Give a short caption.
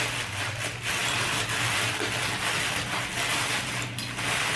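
Clear plastic packaging bag crinkling and rustling in the hands as a metal over-the-door hook rack is pulled out of it, in uneven flurries with a few sharp clicks.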